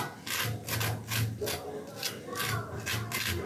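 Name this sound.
knife on toast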